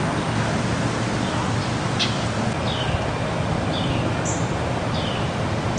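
A bird chirping: short falling chirps repeated every second or so, beginning about one and a half seconds in, over steady outdoor background noise.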